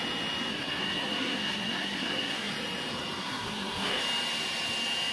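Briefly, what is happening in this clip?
Milwaukee cordless battery blower running steadily.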